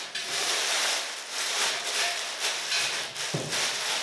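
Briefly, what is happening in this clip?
Plastic bag wrapping crinkling and rustling as it is pulled off a cast-iron Dutch oven.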